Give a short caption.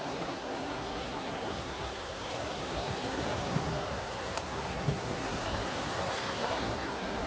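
Small waves washing up a sandy beach, a steady hiss of surf with wind on the microphone.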